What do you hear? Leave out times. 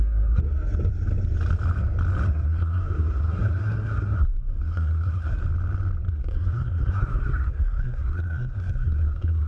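Supercharged big-block Ford V8 in a hot-rod coupe running hard during a burnout, heard close up from an engine-mounted camera.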